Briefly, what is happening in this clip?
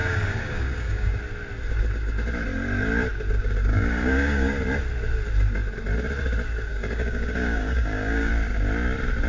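Dirt bike engine revving up and down continuously as it is ridden over rough ground, with some clatter from the bike.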